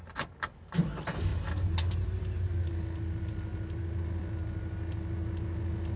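Keys jangling and clicking in an ignition, then about a second in a car engine starts and settles into a steady idle.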